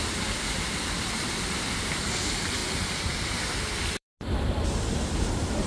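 Large fountain's water jets splashing into a stone basin: a steady rush of water noise. It cuts out briefly about three and a half seconds in and comes back with more low rumble.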